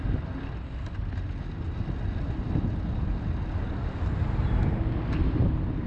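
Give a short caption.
Wind and road noise from a cargo bike riding along a city street.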